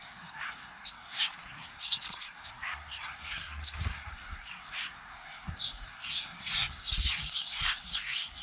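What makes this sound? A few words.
birds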